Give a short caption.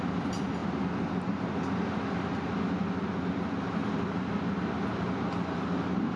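Patrol vessel's engines droning steadily, a constant low hum with an even wash of water and wind noise over it.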